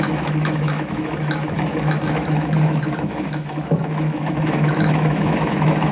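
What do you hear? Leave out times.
Singer 319K sewing machine running at a steady speed to wind a bobbin on its bobbin winder, a steady mechanical hum.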